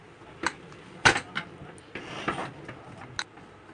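Aluminium pressure cooker being opened after cooking: the weight on the steam vent lifted off and the lid twisted loose, giving scattered metal clicks and clinks, the loudest about a second in.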